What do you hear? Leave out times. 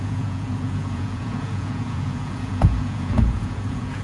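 Steady low machinery hum.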